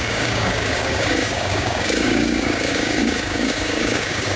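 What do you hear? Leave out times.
Dirt bike engine running while being ridden, its revs rising and falling unevenly as the throttle is worked.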